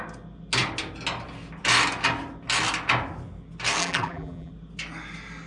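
Hand ratchet wrench working in short strokes, clicking as it snugs up half-inch bolts on a hood-catch bracket. There are about eight brief bursts of clicking in six seconds, spaced about half a second to a second apart.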